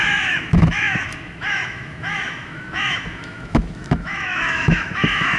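Crows cawing in a rapid, continuous run, roughly two harsh caws a second, disturbed from their roost at night. Four sharp knocks, the loudest sounds, cut through about a half, three and a half and four and a half seconds in.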